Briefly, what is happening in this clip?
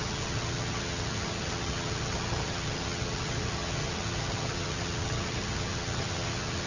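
Steady electrical mains hum with a layer of hiss: a stack of constant low tones under an even noise floor, with no other events.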